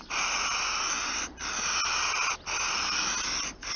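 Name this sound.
spray can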